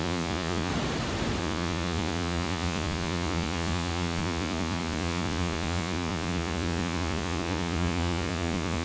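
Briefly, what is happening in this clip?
Iguazu Falls and the white-water river in the gorge below, an even, unbroken rushing of falling and churning water.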